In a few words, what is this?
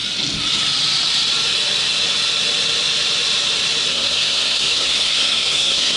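water tap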